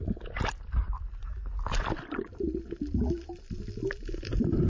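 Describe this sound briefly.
Water gurgling and sloshing, muffled as heard through an underwater camera. It comes in uneven surges.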